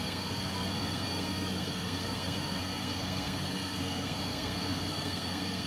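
Fan heater's blower running: a steady whirring hum with a hiss over it.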